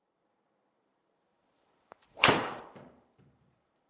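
A golf driver striking a teed ball: one sharp, loud crack of impact about two and a half seconds in, dying away quickly, followed by a few faint knocks.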